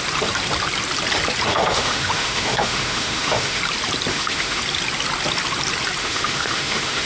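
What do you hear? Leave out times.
Hollow knocks and clacks of green bamboo poles being handled and fitted into a wall, a few at a time.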